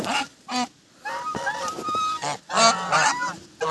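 A small flock of domestic geese honking: a run of short, overlapping calls, busiest and loudest about three seconds in.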